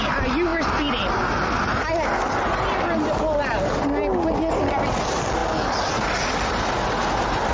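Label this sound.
voices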